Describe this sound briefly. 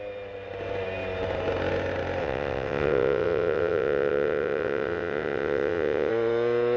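Italkit-tuned Puch E50 two-stroke moped engine under way.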